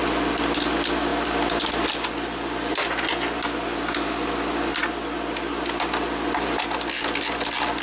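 Small sharp clicks and taps of metal screws and a screwdriver against the plastic bottom case of a Cooler Master QuickFire TK keyboard as the case screws are put back in. The clicks start about half a second in and come quickly near the end, over a steady background hum.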